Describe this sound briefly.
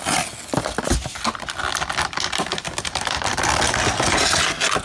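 Clear plastic blister pack being pried and torn away from its cardboard backing card.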